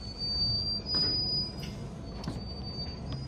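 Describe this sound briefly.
Amtrak flatcars loaded with concrete railroad ties roll past close by, their steel wheels squealing on the rail in thin high tones that come and go. The squeal rides over the steady rumble of the wheels, with scattered sharp knocks and clanks from the cars.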